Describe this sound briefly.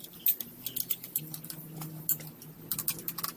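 Hand tools and small metal engine parts clicking and clinking irregularly, a string of sharp taps at uneven spacing.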